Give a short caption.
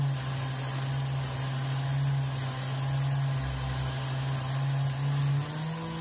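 Countertop blender motor running steadily as it blends a mango and Yakult ice-cream mixture.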